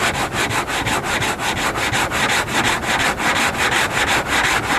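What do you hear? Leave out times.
Hand sanding cured polyester body filler on a car's sheet-metal front fender with coarse 80-grit aluminium oxide sandpaper held flat under the palm, in rapid back-and-forth strokes. This is the rough cut-down of filler that was laid on too thick.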